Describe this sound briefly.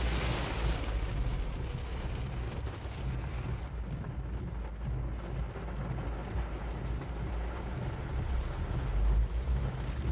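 Heavy rain pelting a moving car's windscreen and roof, over a deep rumble from the car on the road.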